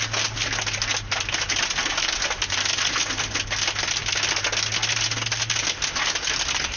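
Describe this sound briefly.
Hail and rain pelting a car's windshield and roof, heard from inside the cabin as a dense, continuous rattle of small hits.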